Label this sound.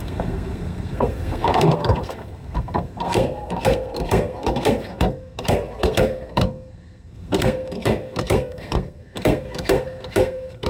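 dent puller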